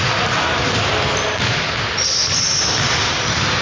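A basketball being bounced on a gym court, with repeated dull thuds, and sneakers squeaking high and briefly on the floor about midway through.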